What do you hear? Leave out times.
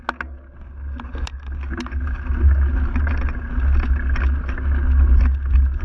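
Wind buffeting the microphone of a camera on a mountain bike riding a grassy dirt trail, with the bike rattling and knocking over bumps.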